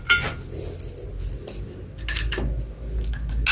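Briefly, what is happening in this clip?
Metal hand tools clinking and tapping in a scattered series of light knocks while working on the clutch.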